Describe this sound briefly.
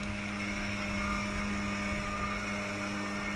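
Small jet boat's engine running at speed, a steady engine note under rushing wind and water spray.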